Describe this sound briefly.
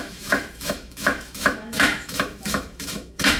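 Kitchen knife slicing an onion on a plastic cutting board.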